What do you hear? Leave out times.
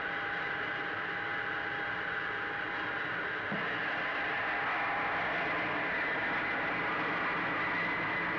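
Avrocar turbo rotor on its ground test rig, driven by air ducted from an Orenda turbojet, running with a loud, steady jet rush and whine.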